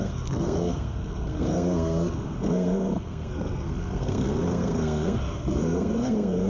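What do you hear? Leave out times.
KTM two-stroke motocross bike's engine revving hard, its pitch climbing and dropping back again and again as the rider works the throttle and gears, with wind rush on the helmet camera.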